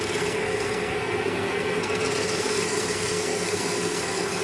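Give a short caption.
Wood lathe motor running with a steady hum while a hand-held turning chisel cuts into the spinning wooden table leg. The scraping of the cut comes and goes as the tool is pressed in and eased off.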